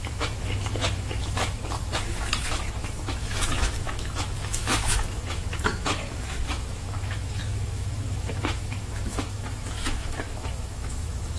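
A person chewing and biting soft roasted sweet potato close to the microphone, with many small wet mouth clicks, over a low steady hum.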